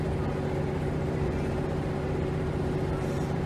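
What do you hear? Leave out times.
Scania L94UB bus engine and drivetrain running steadily, heard from inside the saloon as a constant loud drone.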